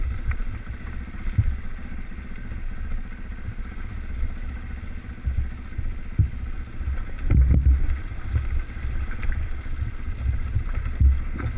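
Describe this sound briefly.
KTM trail bike engine running while riding over a rough, stony track, with wind buffeting the microphone and repeated thumps and knocks as the wheels hit rocks.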